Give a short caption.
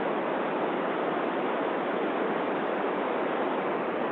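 Amateur radio receiver with its mute open, giving a steady hiss of white noise: no signal is being received yet while the station listens for the space station's reply.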